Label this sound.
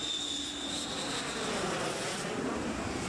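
aircraft engine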